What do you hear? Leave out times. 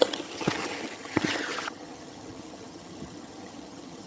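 Hiking boots stepping across bare rock, coming up close and passing.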